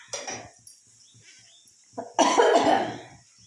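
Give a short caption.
A person coughing.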